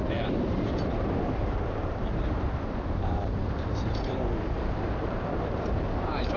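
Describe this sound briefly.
Wind buffeting an action camera's microphone in flight under a parasail: a steady, loud low rush, with scattered light clicks.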